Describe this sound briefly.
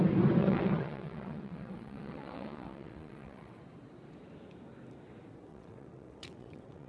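McDonnell Douglas F-15 fighter jet's twin turbofan engines during a flypast.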